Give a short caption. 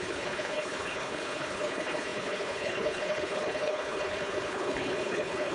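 A machine running steadily, a constant hum with a few held tones and no breaks.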